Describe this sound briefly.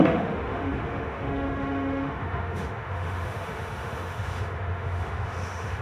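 2018 Cat 320 tracked excavator's diesel engine running steadily, with a shifting hydraulic whine as the boom and arm move and the bucket is lowered to the ground.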